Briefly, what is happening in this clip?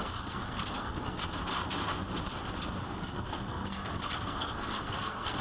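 Subaru WRX's turbocharged flat-four engine running hard, heard from inside the cabin, over a constant loud spray of gravel and grit rattling against the underbody and wheel arches on a dirt course.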